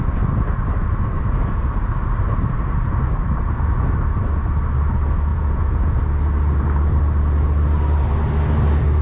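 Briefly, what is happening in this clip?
Heavy diesel semi truck running, a steady low rumble through loud exhaust pipes.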